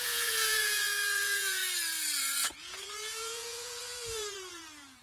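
Corded Dremel MultiPro rotary tool spinning a diamond disc in a TungstenMate tungsten-grinder attachment, with a high whine. The pitch sags as a tungsten electrode is pressed into the cutting slot and loads the motor, a sharp click comes about halfway through, and the motor picks back up before winding down when it is switched off.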